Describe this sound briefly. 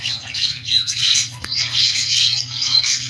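A flock of budgerigars chattering and chirping without a break, many birds' warbles and tweets overlapping.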